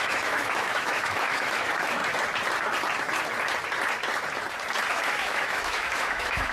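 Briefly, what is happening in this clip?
Audience applauding.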